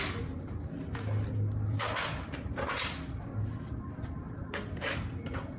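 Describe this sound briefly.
Palette knife spreading and scraping thick oil paint on a stretched canvas: brief scrapes mixed with many sharp taps and knocks of the blade against the canvas.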